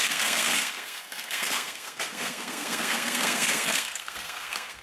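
Crumpled tissue-paper stuffing crinkling as it is pulled out of a leather backpack, in two bouts: one over the first second, then a longer one from about one and a half seconds in to about four seconds.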